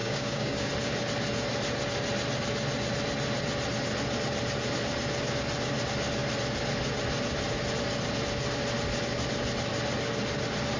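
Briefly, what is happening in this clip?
Hand block-sanding of cured body filler on a car's wheel arch: continuous rubbing strokes of abrasive paper, smoothing the filler before primer. A steady hum runs underneath.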